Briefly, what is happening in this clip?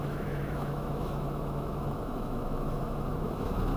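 Mercedes-Benz Citaro G articulated bus engine idling steadily while the bus stands at a stop.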